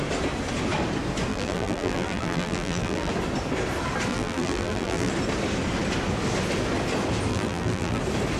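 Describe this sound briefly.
Freight train of boxcars rolling past at a steady pace: a continuous rumble of steel wheels on rail, with many clicks as the wheels cross rail joints.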